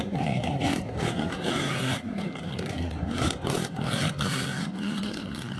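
Engine of a modified off-road 4x4 revving hard under load as it claws up a dirt slope, its pitch rising and falling several times as the throttle is worked.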